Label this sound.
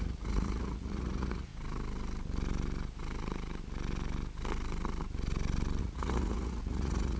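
cat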